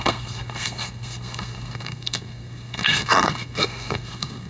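Paper-handling sounds from holding open a softcover book: scattered soft rustles and clicks, with one louder brushing scrape about three seconds in, over a faint steady low hum.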